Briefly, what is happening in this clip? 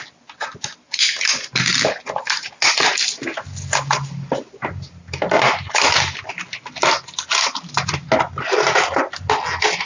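Crinkling and tearing of a hockey card box's plastic wrap and packaging, with cards and cardboard being handled.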